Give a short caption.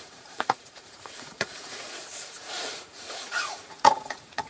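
Small metal camping kettle and its lid being handled on a wooden table: scattered clinks, taps and rubbing.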